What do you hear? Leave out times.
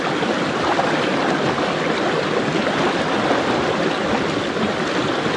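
Shallow stream flowing over rocks in small riffles, a steady, even babble of water that does not change.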